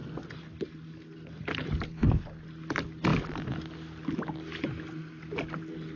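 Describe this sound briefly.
Jet ski engine idling with a steady low hum, under irregular knocks and clatters.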